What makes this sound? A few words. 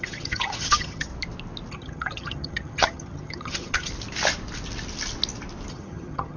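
water fountain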